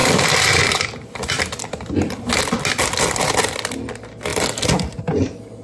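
Plastic bag of chocolate chips crinkling, then chocolate chips pouring into a clear plastic container as a quick patter of small clicks that thins out toward the end.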